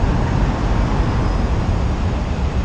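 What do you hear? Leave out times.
Road traffic at a city junction: the engines of a bus and a van close by over a steady rumble of road noise.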